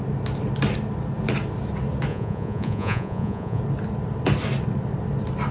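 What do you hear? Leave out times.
People eating rice by hand from plates: irregular small clicks and smacks of chewing, fingers and utensils against the plates, over a steady hum.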